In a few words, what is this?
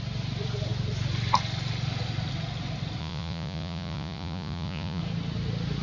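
vehicle engine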